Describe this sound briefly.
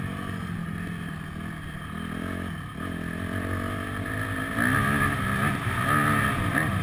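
Motocross bike engine revving, its pitch rising and falling again and again as the rider accelerates and rolls off.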